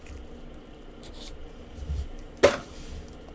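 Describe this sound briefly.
Gloved hands handling and opening a cardboard trading-card box, giving scattered light clicks, taps and knocks of cardboard.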